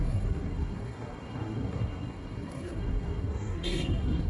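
Steady city street traffic noise with the rumble of passing vehicles, and a short horn toot near the end.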